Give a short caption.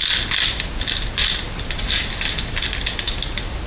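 Plastic bags of car suspension parts crinkling and rustling as they are handled in and lifted out of a cardboard box, with small clicks and knocks from the metal parts inside. The crinkling comes in three spells with quieter stretches between them.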